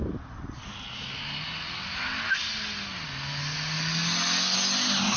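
Turbocharged Honda Civic D16Y7 four-cylinder engine pulling the car away under acceleration. Its pitch dips about two and a half seconds in, then climbs steadily with a rising hiss over it. There is one short sharp blip just before the dip.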